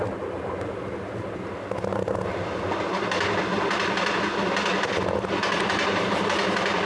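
Aerial fireworks display: a continuous rumble of shell bursts, joined about one and a half seconds in by dense crackling that builds and keeps going.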